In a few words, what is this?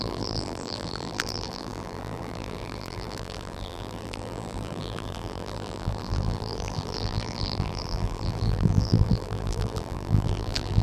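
birds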